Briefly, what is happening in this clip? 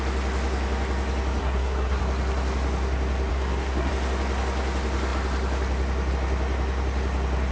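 Wooden fishing boat's inboard diesel engine running steadily under way: a constant low drone with a steady hum above it, and the wash of water past the hull.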